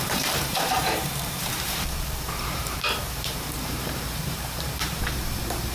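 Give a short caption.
Wood fire crackling in an open wood stove, with a metal poker knocking and scraping against the burning logs and the firebox.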